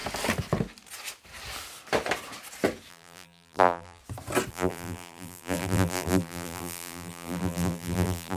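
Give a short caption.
Handling noise of unpacking: cardboard box and molded pulp packaging rustling and scraping, with plastic wrap crinkling and a few dull knocks as the box and the wrapped machine are moved on a countertop.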